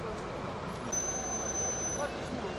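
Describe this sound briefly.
Steady roadside traffic noise, a low rumble of vehicle engines, with faint, indistinct voices of people at the scene.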